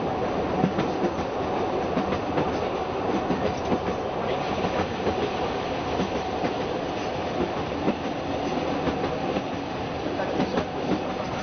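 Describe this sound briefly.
Diesel railcar on metre-gauge track, heard from inside the driver's cab while running at speed: steady running noise with the clickety-clack of the wheels over the rail and a steady hum.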